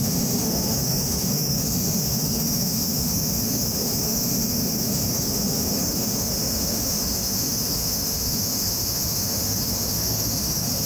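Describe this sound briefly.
Steady shrilling chorus of summer cicadas over a low, steady rumble.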